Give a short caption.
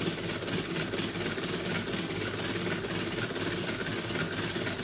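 Tupperware Speedy Chef 2 hand-cranked whisk cranked steadily, its plastic gears and beaters running continuously as they whip egg whites.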